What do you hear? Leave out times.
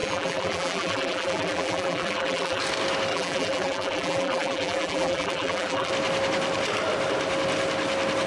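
Pistachio slicing machine running steadily while it slices pistachio kernels: a dense, even cutting and rasping noise over a constant motor whine.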